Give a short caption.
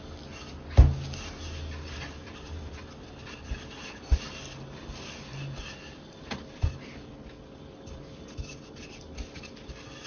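Wooden rolling pin rolling out floured dough on a wooden tabletop: low rolling rumbles and rubbing, with a few sharp knocks of the pin against the table.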